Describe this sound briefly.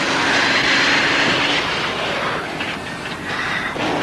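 Speedboat running flat out at high speed: a steady engine drone under rushing water and spray, broken by a few sharp cracks.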